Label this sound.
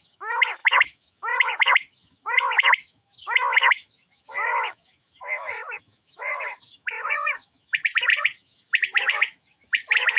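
quail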